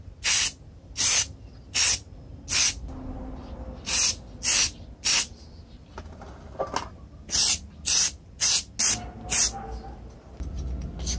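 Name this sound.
spray paint can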